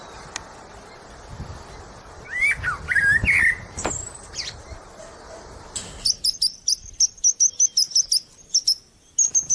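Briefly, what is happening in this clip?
Birds singing.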